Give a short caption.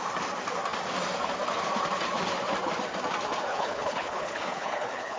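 Oil-fired 3 ft gauge 4-4-0 steam locomotive built by Hugh Phillips Engineering rolling slowly past, with a steady hiss of steam and light clicking of the wheels on the track.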